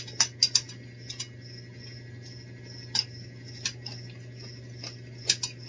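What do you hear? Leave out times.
Spoons and forks clinking and scraping against ceramic plates while eating.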